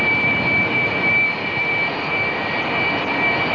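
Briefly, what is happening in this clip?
Jet engines running steadily: a continuous rushing noise with a high, unwavering whine over it.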